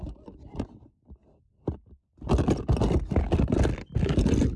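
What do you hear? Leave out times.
Scraping and rubbing right against a phone's microphone, in four irregular bursts with knocks, separated by short pauses: the recording phone being jostled and dragged against a surface as it is moved.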